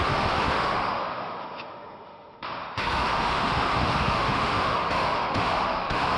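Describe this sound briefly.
Loud, dense machine-gun and rifle fire with blank rounds, rapid reports overlapping into a continuous racket.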